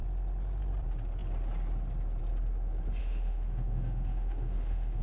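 A car running, heard from inside the cabin as a steady low rumble.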